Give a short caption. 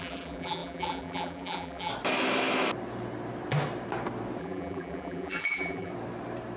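Kitchen knife chopping carrots on a plastic cutting board.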